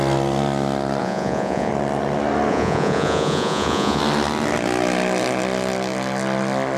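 Racing quad engines running hard at high revs, the nearest a tuned Yamaha Raptor 250 single-cylinder four-stroke, holding a fairly steady pitch that sags briefly and climbs again as the rider lets off and gets back on the throttle through a turn.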